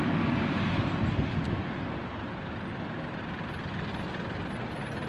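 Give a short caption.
Road traffic passing.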